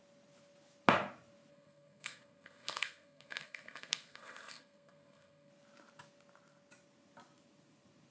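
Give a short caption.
Laser-cut plywood parts of a wooden model kit being handled, giving sharp clicks and knocks with some rustling.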